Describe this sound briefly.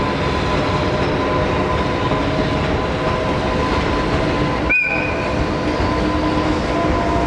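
JR Freight EH500 electric locomotive hauling a container freight train past, its wheels and wagons making a steady rumble.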